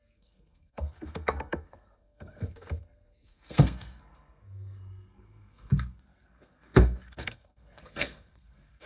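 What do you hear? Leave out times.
Kitchen handling noises: scattered knocks, thuds and sharp clicks as things are moved around.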